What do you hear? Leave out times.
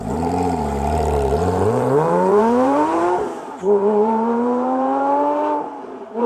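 Porsche 997.2 GT3 RS's 3.8-litre flat-six on a straight-piped custom exhaust.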